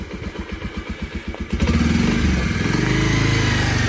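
Bajaj Pulsar motorcycle's single-cylinder engine idling with a quick, even putter. About two seconds in it opens up and runs louder and steadier as the bike pulls away.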